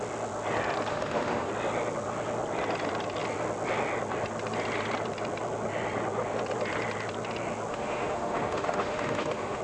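Fishing boat's engine running with a steady low hum, under rapid ratcheting clicks of a fishing reel as line is wound in on a hooked fish.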